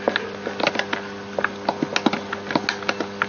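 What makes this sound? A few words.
controller clicks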